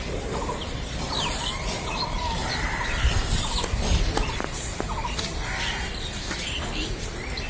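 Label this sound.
birds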